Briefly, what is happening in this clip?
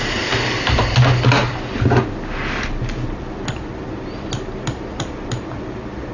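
Scattered clicks of a computer keyboard and mouse.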